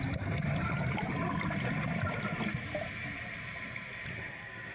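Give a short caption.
Scuba diver breathing through a regulator underwater.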